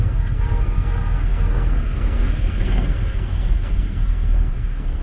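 A car driving through city traffic: a steady low rumble of engine and road noise.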